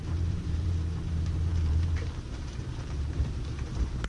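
Ford Super Duty's 6.4-litre Power Stroke V8 turbodiesel running at low speed, a steady low drone heard from inside the cab that eases a little about halfway through. Near the end there is a short, brief noisy rustle.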